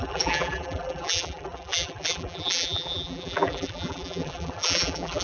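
Hand tools knocking and clinking against metal and a concrete floor: about eight sharp, separate knocks at uneven intervals, one ringing briefly, while the jammed bit of a demolition hammer is being worked on.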